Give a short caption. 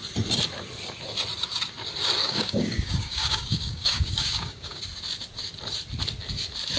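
Scattered, irregular rustling and light knocks of hands handling bandaging materials on a calf's leg.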